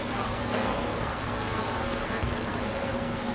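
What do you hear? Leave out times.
Buckfast honeybees buzzing at the hive entrance: a steady, even hum from the colony, with the wavering buzz of single bees over it.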